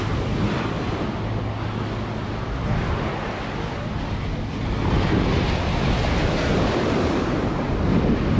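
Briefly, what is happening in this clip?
Small waves breaking and washing up a sandy shore, with wind buffeting the microphone.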